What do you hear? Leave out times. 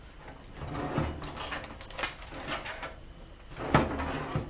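Power supply being slid into the bottom bay of an NZXT H510 steel PC case and seated against the back panel: scraping and handling, with a few sharp knocks.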